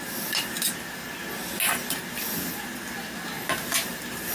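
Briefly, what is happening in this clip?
Metal spatula clinking and scraping against a metal cooking pan and a plate while serving fish: about six short, sharp clinks.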